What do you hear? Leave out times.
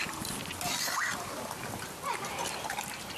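Metal spatula stirring a thick, wet curry of meat and potatoes in a metal karahi: soft squelching and sloshing with sharp clicks of metal on the pan.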